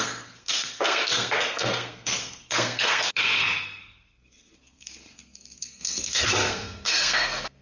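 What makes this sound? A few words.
axe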